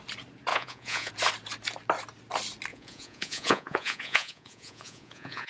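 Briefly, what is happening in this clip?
Paper handling: a card-stock postcard sliding into a kraft paper envelope, with irregular rustles, scrapes and light taps on a desk as the envelope is handled and pressed flat.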